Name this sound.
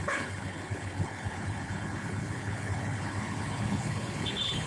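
truck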